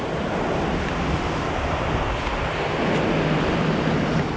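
Steady wash of surf on a sandy beach, with wind buffeting the microphone.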